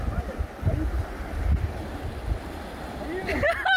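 Fast river rapids rushing, with a low, uneven rumble underneath; a man starts shouting near the end.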